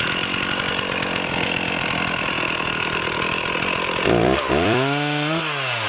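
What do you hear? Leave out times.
Stihl 460 Magnum two-stroke chainsaw running hard.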